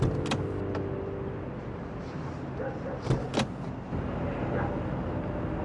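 Car door handling: two pairs of sharp latch clicks, about half a second in and about three and a half seconds in, then a louder single knock near the end, like a door being shut.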